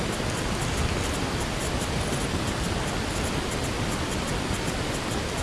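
Underwater sound of a gravel-bed river: a steady rush of current with a light, rapid clicking and scratching.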